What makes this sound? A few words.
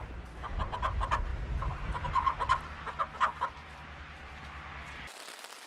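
chicken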